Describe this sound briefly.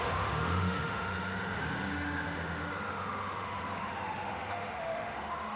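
Fire tanker's siren (a 2005 Mack Granite) wailing slowly up and down over the truck's diesel engine rumble.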